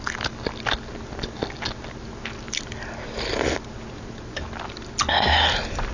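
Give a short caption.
Close-miked chewing and eating sounds of a person eating fried rice by the spoonful: soft mouth clicks and chewing.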